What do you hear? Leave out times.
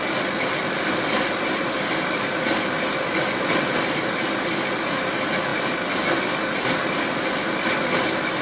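Laser engraver running while it etches a wine glass turned on its rotary attachment: a steady mechanical whir with a couple of constant tones.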